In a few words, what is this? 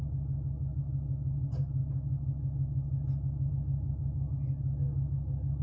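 machine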